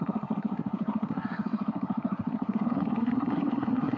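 Husqvarna 701 Supermoto's single-cylinder engine running at low road speed with an even, pulsing exhaust beat, which grows louder about two and a half seconds in.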